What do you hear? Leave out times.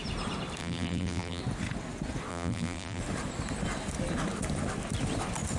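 A horse cantering on grass turf, its hoofbeats thudding in a quick, even rhythm that grows louder as it approaches.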